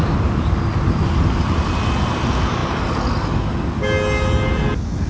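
Road traffic rumbling steadily, with a car horn sounding once for about a second near the end.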